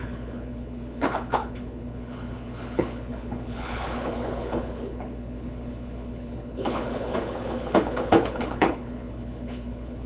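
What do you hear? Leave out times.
A rubber balloon being blown up by mouth: long puffs of breath rushing into it.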